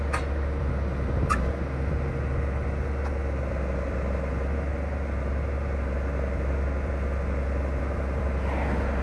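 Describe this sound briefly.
Diesel engine of a log truck running steadily to power its knuckleboom grapple loader as it unloads logs.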